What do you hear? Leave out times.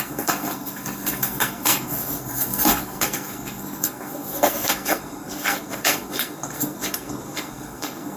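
A cat rummaging with its head inside a cardboard cat-food box, rustling and scraping the cardboard and packaging in irregular small clicks and crinkles.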